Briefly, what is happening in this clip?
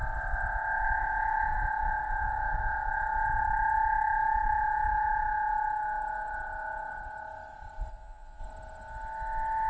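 Aeolian harp played by the wind.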